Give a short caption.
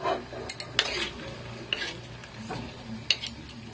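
A spatula stirring chunks of squash in coconut milk in a non-stick pan.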